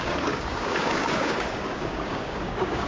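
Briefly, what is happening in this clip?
Calm sea water lapping and washing gently against the kayak's hull and the rocks, a steady wash with a few soft splashes, and some low wind rumble on the microphone.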